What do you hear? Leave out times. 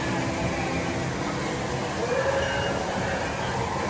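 Steady low rumble and hiss of the ride's show soundscape in a dark scene, with faint held tones and no distinct events.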